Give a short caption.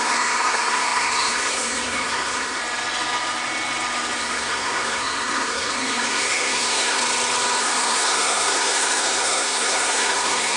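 Tractor and PTO-driven Hayes 2.4 m flail mower with Y-blade flails running steadily while cutting thick, reedy wetland grass: a continuous mechanical drone with a steady pitched hum.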